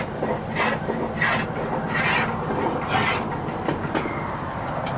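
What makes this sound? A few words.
woodworking tool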